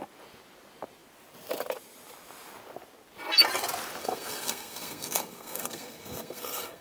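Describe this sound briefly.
Metal ash shovel scraping along the floor of a Central Boiler Classic Edge 350 outdoor wood boiler's reaction chamber, scooping out ash.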